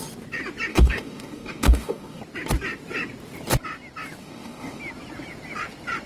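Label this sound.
chicken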